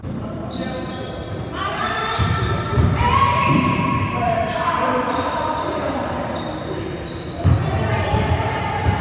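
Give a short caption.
Basketball bouncing on a hardwood gym floor during play, with players calling out, echoing in a large hall.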